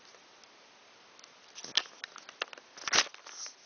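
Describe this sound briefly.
Scattered taps, scrapes and rustles of a playful cat pawing and batting at a handheld camera.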